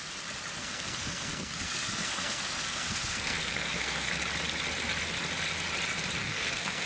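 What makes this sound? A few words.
fountain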